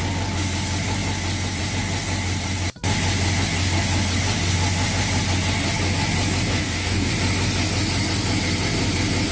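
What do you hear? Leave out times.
A freshly swapped GM 4.8-litre LS V8 running steadily at idle, sounding healthy just after its first start.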